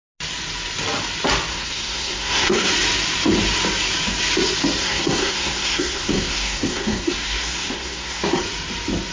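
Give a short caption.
Chopped onion and tomato sizzling in hot oil in a stainless steel pot.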